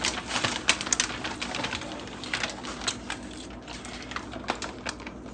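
Light, irregular clicking and rustling, densest in the first second or two and then sparser: a hand sprinkling chopped green onions from a small plastic tub onto a foil pan of lasagna.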